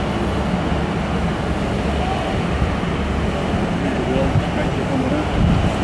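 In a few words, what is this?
ship engine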